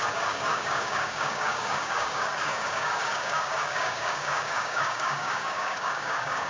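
Model railway train running on the layout: the coaches' wheels rattle over the track with a fast, even clicking over the rail joints.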